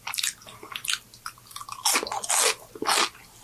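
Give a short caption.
A person chewing seasoned french fries dipped in sauce, close to the microphone: a run of short, irregular chewing sounds.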